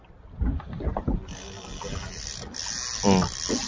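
A few knocks and clicks from fishing rod and reel gear being handled, then a steady high hiss from about one and a half seconds in.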